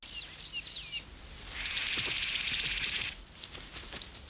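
Wild birds calling with quick up-and-down whistles for about a second, then a loud, steady, high buzzing hiss that lasts about a second and a half and cuts off abruptly, followed by scattered faint clicks and a short chirp.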